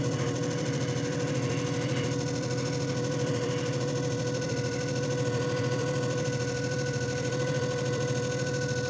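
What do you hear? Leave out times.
JFJ Easy Pro disc repair machine running its cycle: a steady motor hum with a constant mid-pitched whine over it.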